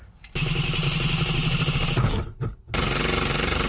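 Cordless impact driver with a drill bit boring holes in eighth-inch steel plate, running in two bursts of about two seconds each with a short pause between, with a fast, even rattle throughout.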